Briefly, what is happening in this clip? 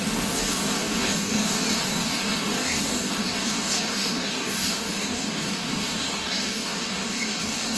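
CPKC freight train #49 rolling past, its cars making a steady noise of wheels running on rail that holds an even level throughout.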